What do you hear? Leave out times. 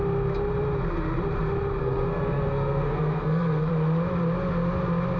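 IMCA Sport Mod race car engine running hard on a dirt oval, one engine dominant and loud, its pitch sinking and climbing several times with the throttle.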